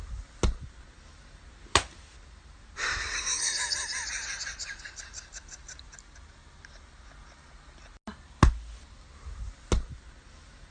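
Hand taps: two sets of three sharp knocks about a second and a half apart, one set at the start and one near the end, with faint room noise between.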